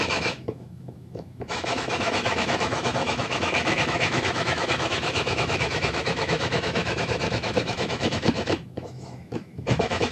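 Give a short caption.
Bamboo spindle of a hand drill twirled back and forth in an ivy hearth board.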